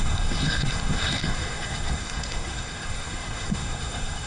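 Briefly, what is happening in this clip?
A cast with a spinning rod and reel: handling thumps and a quick swish of the rod and line.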